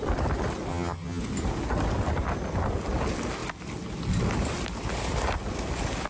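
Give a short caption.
Storm wind gusting hard, buffeting the microphone with a heavy rumble that swells and dips. Frequent sharp snaps and rattles run through it.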